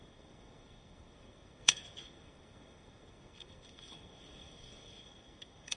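A single sharp shotgun shot about two seconds in, then faint splashing as a retriever plunges into the pond and swims out on the retrieve, and a second, weaker crack near the end.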